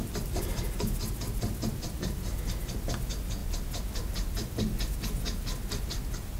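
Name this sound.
ticking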